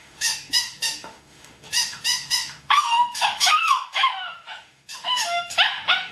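Siberian husky puppy giving a rapid string of short, high yips and whines, with a longer call that bends in pitch about two and a half seconds in.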